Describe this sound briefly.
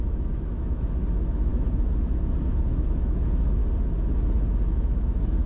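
Car driving at a steady speed: an even, deep rumble of road and engine noise that holds steady throughout.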